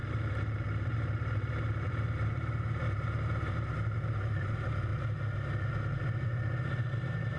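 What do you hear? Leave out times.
Triumph Thunderbird Storm motorcycle's parallel-twin engine running steadily while riding at an even cruising speed.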